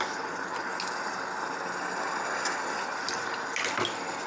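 Electric food steamer hissing steadily as it boils, with a few faint clicks and two sharper knocks close together near the end.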